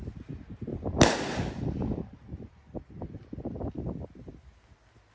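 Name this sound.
rifle volley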